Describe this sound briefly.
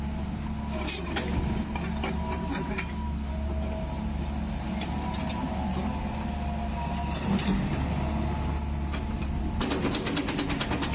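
Sumitomo SH120 crawler excavator running steadily while it travels and turns on its steel tracks, with sharp clanks now and then from the track links.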